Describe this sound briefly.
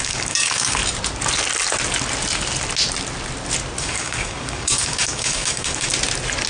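Blue slime mixed with foam beads being squeezed and kneaded by hand, giving wet crackling and squelching in irregular bursts with quieter pauses between.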